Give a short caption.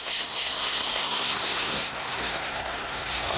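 Garden hose spray nozzle jetting water steadily against an air conditioner's condenser coil, flushing dirt and coil cleaner out of the fins.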